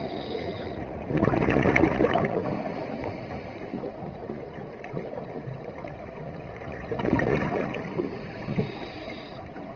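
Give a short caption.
Scuba breathing underwater: a few long bursts of bubbling exhalation from a regulator, separated by quieter stretches.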